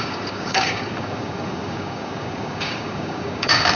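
Spoons clinking against small ceramic soup bowls: a clink at the start, another just under a second in, and a short cluster of clinks near the end.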